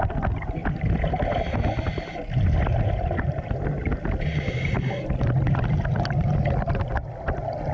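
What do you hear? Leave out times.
Scuba diver breathing through a regulator underwater.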